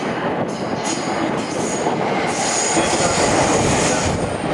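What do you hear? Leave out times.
A Tōkaidō Line electric commuter train runs into the platform with a steady rumble of wheels on rail.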